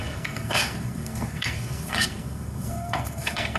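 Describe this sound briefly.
Irregular metallic clicks and clinks of hand tools and a steel bar against the bare 5.7L HEMI block and crankshaft as the crank is levered on its main bearings, over a low hum.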